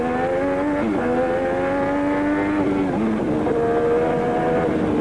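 Lotus 99T's turbocharged Honda V6 Formula One engine at full throttle, heard from the onboard camera, accelerating hard out of a hairpin. Its pitch climbs and drops sharply at each upshift, about a second in and again about three seconds in, then climbs and holds near the end.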